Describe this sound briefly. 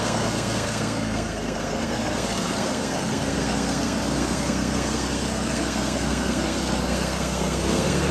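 Single-cylinder petrol go-kart engine converted to hydrogen, running on hydrogen with methanol injected in place of its cooling water.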